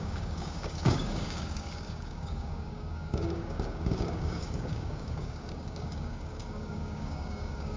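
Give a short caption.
Tracked hydraulic excavator with a demolition shear running, its engine and hydraulics holding a steady drone, while the jaws crush and tear concrete walls and sheet metal. Cracks and crashes of breaking masonry and falling debris break through several times.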